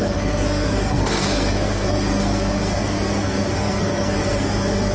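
Steady mechanical hum and hiss of a vacuum pump evacuating a gauge test manifold, the pressure falling as it runs. A short burst of noise about a second in.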